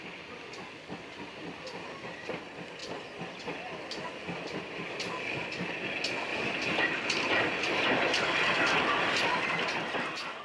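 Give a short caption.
Steam locomotive running on the track.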